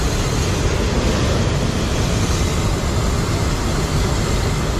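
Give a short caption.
Hot-air balloon propane burners firing to heat the envelopes: a loud, steady rushing noise, heavy and rumbling at the low end.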